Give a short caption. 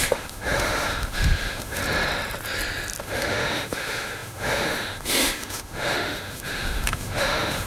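A man breathing hard and fast, out of breath from climbing a long flight of steps: a steady run of heavy breaths, a few of them sharper and louder.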